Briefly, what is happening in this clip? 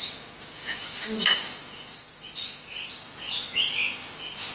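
Metal cutlery clinking against ceramic dishes.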